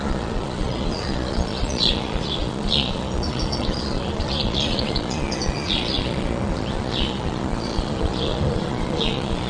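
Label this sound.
bird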